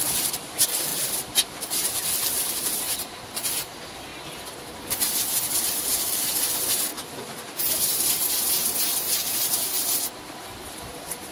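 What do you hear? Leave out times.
Electric arc welding on steel tube.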